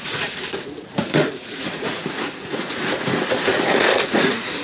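A cardboard shipping box and its packing being handled and opened, rustling and crinkling, with a sharp knock about one and a half seconds in and a louder rustle about four seconds in.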